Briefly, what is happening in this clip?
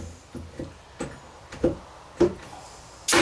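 Workshop handling sounds on a wooden cabinet frame.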